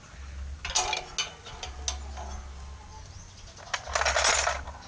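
Steel wrenches clinking against each other in a metal toolbox as they are picked through: a couple of sharp clinks about a second in, then a denser jangle just after four seconds.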